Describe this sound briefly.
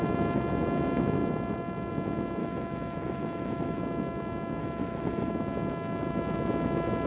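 Parrot Disco fixed-wing drone's electric motor and propeller, heard from a camera on the airframe.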